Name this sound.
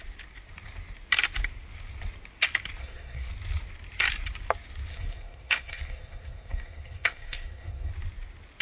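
cross-skates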